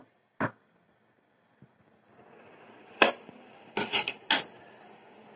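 Scissors snipping through the paper seal stickers on a cardboard phone box, two short sharp snips in the first second. Then, after a faint steady hiss begins about two seconds in, come four louder sharp clicks and knocks in quick succession from handling the box and scissors.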